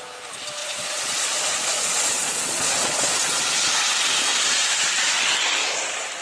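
Skis hissing and scraping over packed snow as a skier turns past, swelling to its loudest about three and a half seconds in and fading toward the end.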